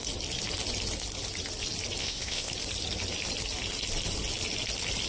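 Sliced onions sizzling in hot oil in a small pan, with a dense, steady crackle of spattering pops.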